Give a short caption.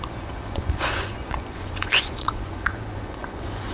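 Close-miked lollipop licking and sucking: wet mouth smacks and slurps as a tongue works a round hard candy, with a few sharp clicks.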